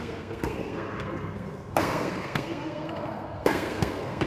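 Badminton rackets striking a shuttlecock in a rally: sharp cracks, the loudest about two seconds in and again near the end, each ringing on in a large echoing hall.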